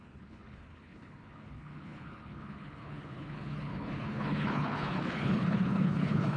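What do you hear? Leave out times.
Chiltern Railways Class 68-hauled train with Mk3 coaches passing at speed.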